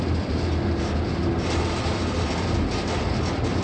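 Freight car rolling along the rails, heard from on board its end platform: a steady low rumble of the wheels with a faint clatter over it.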